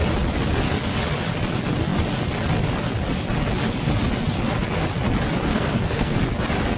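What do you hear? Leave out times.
Steady rush of wind buffeting the microphone on a moving Yamaha NMAX scooter, with the scooter's running noise blended underneath.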